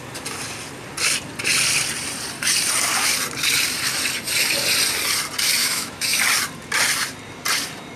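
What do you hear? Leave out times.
Steel trowels scraping and spreading wet cement mortar on top of a brick wall.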